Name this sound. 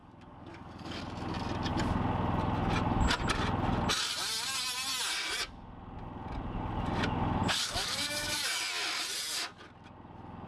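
power tool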